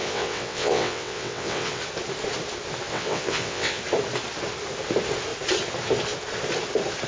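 Footsteps on the hard floor of a vaulted underground cellar passage: an uneven series of light steps over a quiet room tone.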